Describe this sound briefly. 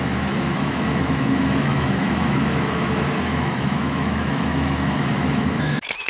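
Steady loud mechanical drone with a constant hiss.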